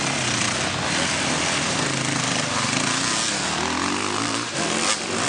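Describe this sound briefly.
Off-road enduro motorcycles riding past one after another on a dirt trail, their engines revving up and down with the throttle and gear changes.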